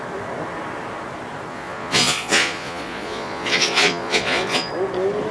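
Air rifle shooting through a Donny FL Tatsu moderator: two sharp cracks about half a second apart, a muffled shot and a pellet hitting the target board. About a second and a half later comes a quick run of five or six sharp metallic clicks.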